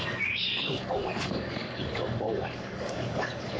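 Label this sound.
bird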